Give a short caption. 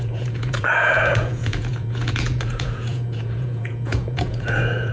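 Thin plastic soda bottle crackling and clicking in the hand as it is lowered from drinking and its screw cap twisted back on, in many small irregular clicks.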